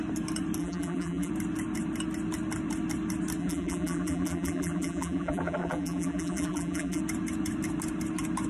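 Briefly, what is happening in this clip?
A steady machine hum, with a metal spoon clinking and scraping against a glass bowl a few times as a thick creamy sauce is stirred.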